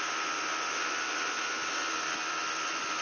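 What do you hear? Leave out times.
Small fishing boat's motor running under way.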